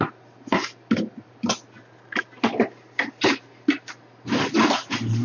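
Hands handling a wooden card box, making a run of short, irregular clicks and taps, with a short rushing noise in the last second.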